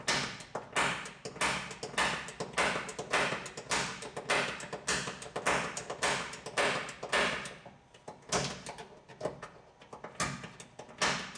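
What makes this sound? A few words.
fist knocking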